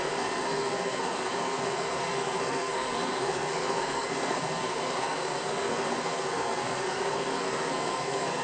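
Steady whirring hiss with a constant hum, unchanging throughout, with no separate sounds.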